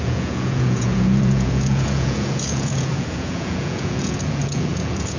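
Steel saw chain links clinking and rattling as the chain is handled and seated on a 22-inch chainsaw bar, a few light clicks, over a steady low engine hum.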